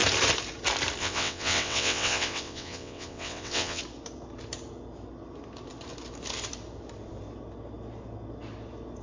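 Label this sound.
plastic bag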